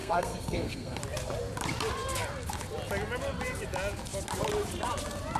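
A one-wall handball rally: the small rubber ball slapping off players' hands, the wall and the concrete court in sharp smacks, the loudest about two seconds in and a quick cluster near the end, over people chatting.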